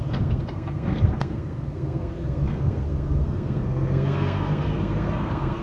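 Car running at low speed, heard from inside the cabin: a steady low engine hum with road noise. A few faint clicks and one sharp tick come a little under one and a half seconds in.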